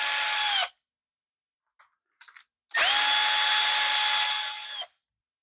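A small cordless screwdriver's motor whines at a steady pitch as it backs out screws from a string trimmer's carburetor and air-filter housing. It runs twice: once stopping about half a second in, then again for about two seconds, easing off at the end. A few light clicks fall between the runs.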